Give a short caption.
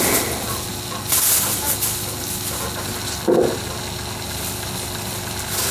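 Artificial Christmas tree branches rustling and shaking as a kitten climbs through the top of the tree, in scattered bursts.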